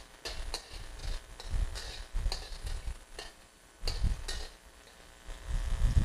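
Metal wok spatula tapping and scraping against a steel wok while minced garlic is stir-fried in hot oil: irregular clinks, a few a second. A low rumble rises near the end.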